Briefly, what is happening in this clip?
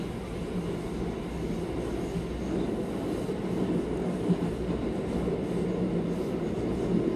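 Moscow Metro 81-765 'Moskva' train running through a tunnel, heard from inside the passenger car: a steady rumble of wheels on rails with a few short knocks.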